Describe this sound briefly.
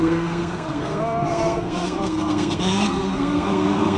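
Several supermoto motorcycle engines revving up and down together on a race track, their pitches rising and falling and overlapping as riders hold wheelies.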